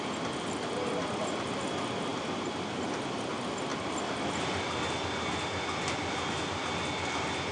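Tea-factory sorting machinery running: a steady mechanical din with two faint high whines over it.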